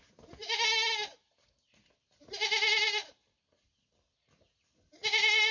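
A goat bleating three times, a couple of seconds apart, each call under a second long with a wavering, quavering pitch.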